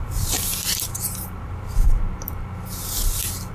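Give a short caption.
Fluffy faux fur rustled and scratched with long acrylic fake nails close to the microphone: a series of soft swishing rustles, with a few sharp nail clicks in between.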